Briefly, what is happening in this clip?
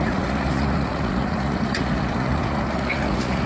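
Boat motor running steadily.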